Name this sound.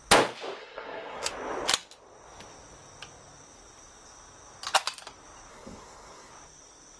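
rifle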